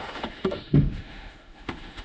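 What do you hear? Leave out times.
A wooden plank barn door being unbolted and opened: sharp metal clacks of the slide bolt and wooden knocks.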